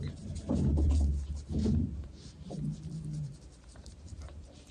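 Soft rubbing and scratching of a tissue wiping a newborn kitten's bottom to stimulate it to pee, with two louder dull handling bumps about one and two seconds in.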